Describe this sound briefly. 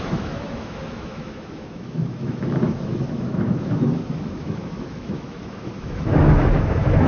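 Thunderstorm.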